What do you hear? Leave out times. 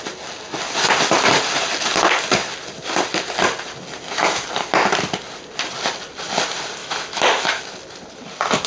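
Plastic bubble wrap crinkling and rustling as a dog treads on it and noses into it, with many sharp pops of bursting bubbles at irregular intervals.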